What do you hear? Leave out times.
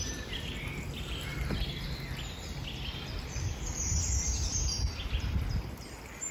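Songbirds chirping in a garden over a steady low rumble on the microphone.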